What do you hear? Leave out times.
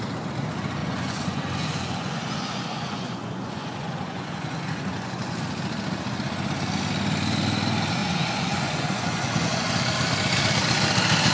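Ducati motorcycle engine running at low speed through slow, tight turns.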